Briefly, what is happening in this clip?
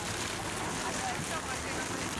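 Splash-pad fountain jets spraying and splashing onto wet pavement, a steady hiss, with faint voices of people around.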